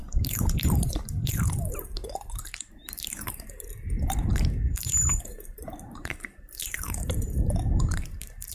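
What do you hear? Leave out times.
ASMR mouth sounds made right at the microphone: a dense, irregular run of wet lip and tongue clicks and smacks.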